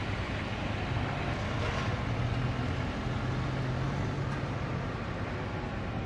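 A small SUV pulling out of a parking space and driving off across the lot, its engine a low steady hum through most of it, over a steady outdoor hiss.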